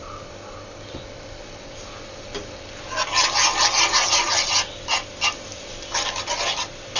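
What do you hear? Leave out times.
Whisk stirring and scraping in a steel pan of milk and butter-flour roux, breaking up lumps, with light clinks against the pan.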